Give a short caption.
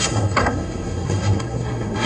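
Kitchen utensils and cookware being handled.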